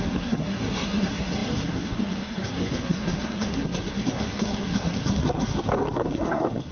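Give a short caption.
Covered hopper wagons of a freight train rolling past on steel rails, a steady low rumble with many quick wheel clicks.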